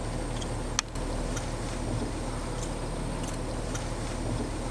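Jeep engine running low and steady, heard from inside the cabin, with one sharp click about a second in and a few faint light ticks.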